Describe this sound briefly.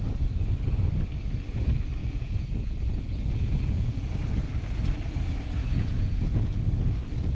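Wind buffeting an action-camera microphone on a mountain bike, with tyres rumbling over a dirt trail.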